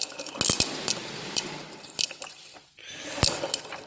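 A gear on its ball bearing in an MTZ tractor gearbox spun by hand, giving a rough whirring with sharp irregular clicks and clinks through it. This bearing and gear are where the transmission's racket ("грохот") was found to come from.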